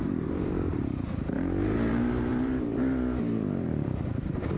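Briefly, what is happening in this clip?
450cc four-stroke motocross bike engine being ridden hard, revving up and down over and over.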